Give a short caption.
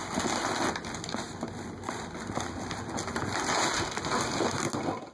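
Crinkly brown packing paper rustling and crackling as it is pulled out of a cardboard box by hand.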